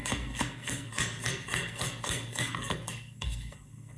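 A tarot deck being shuffled by hand: a quick, even run of soft card slaps about four or five a second, stopping a little after three seconds in.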